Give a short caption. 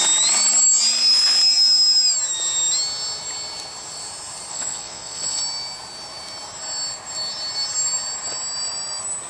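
Yak-55M RC model plane's motor and propeller throttling up hard for takeoff, a loud high whine that rises and shifts in pitch.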